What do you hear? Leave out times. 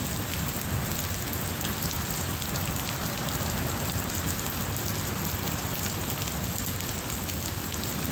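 Steady rain falling on wet paving and garden plants, a continuous hiss with many separate drops ticking close by.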